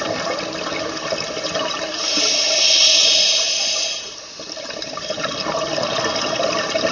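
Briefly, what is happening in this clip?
Scuba diver breathing through a regulator underwater.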